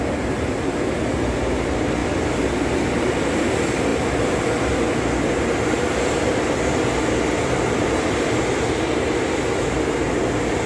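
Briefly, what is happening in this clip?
Automatic car wash air dryer blowers cutting in suddenly.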